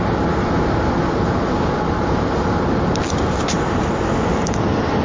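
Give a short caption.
Steady road and engine noise heard inside a car's cabin while driving at highway speed.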